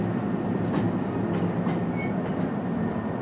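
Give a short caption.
NJ Transit multilevel passenger coaches rolling slowly past, wheels clicking over rail joints over a steady rumble, with a couple of brief high hissing squeals.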